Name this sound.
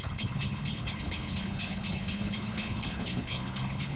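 train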